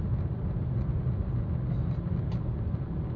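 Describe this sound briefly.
Steady low drone inside the cabin of a Boeing 777-300ER airliner in flight, engine and airflow noise.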